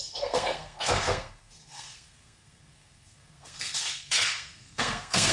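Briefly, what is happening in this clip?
Big Shot die-cutting machine being hand-cranked to cut a thick piece of cardstock: a long run of creaks and clicks, a pause.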